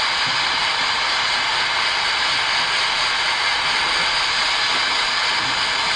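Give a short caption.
Small hand-held gas torch burning with a steady hiss as its flame melts old solder off a radiator tank.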